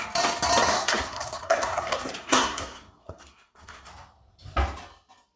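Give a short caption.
Metal kitchen utensils clattering and scraping against pots and pans.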